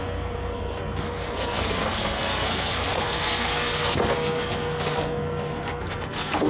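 A cardboard box and its white packing being handled while unpacking: rubbing and scraping, with a few sharp knocks, the loudest about four and six and a half seconds in.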